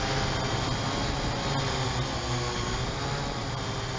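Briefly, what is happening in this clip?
Syma X8-C quadcopter's motors and propellers whirring close to the on-board camera's microphone, with several pitches wavering up and down as the throttle changes.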